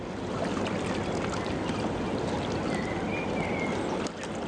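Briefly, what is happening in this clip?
Water rushing from an inland motor cargo ship's bow wave and wash as it passes, with wind on the microphone.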